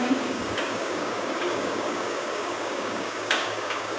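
Steady background hiss of a small room, with a few short scrapes of chalk on a blackboard, the strongest near the end.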